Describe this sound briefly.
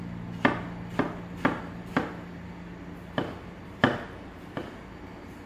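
Chef's knife dicing a tomato on a wooden cutting board.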